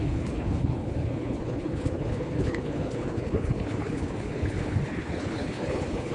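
Steady street noise: a low rumble of road traffic with a faint steady hum running under it.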